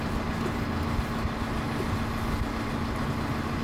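A boat's inboard engine running steadily under way: a low, even drone with a constant hum.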